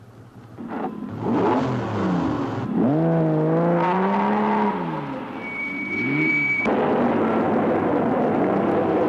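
Sports car engine revving, its pitch sweeping up and falling back several times, then running hard as the car drives off fast. A brief high steady tone sounds around six seconds in.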